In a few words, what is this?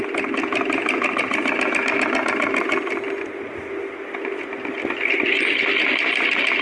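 sewing machine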